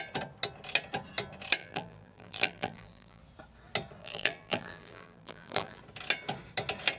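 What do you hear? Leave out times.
Hand socket ratchet clicking in quick runs of strokes as it turns the nut down onto a new sway bar end link.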